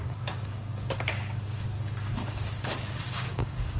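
Steady low hum of the air supply driving a homemade fluidized bed of powder-coat paint, with scattered faint ticks and clicks.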